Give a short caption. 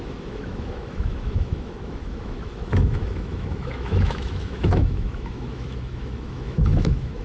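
Plastic fishing kayak moving on the water: a steady low rumble of water and wind, with scattered knocks and thumps on the hull.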